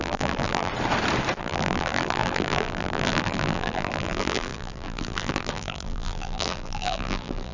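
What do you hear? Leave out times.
Very loud, close-miked crunching and chewing of crisp chips, with rapid crackles throughout, as the plastic chip bag crinkles under a hand reaching into it.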